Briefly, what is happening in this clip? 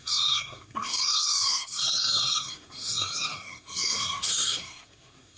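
Kittens meowing again and again.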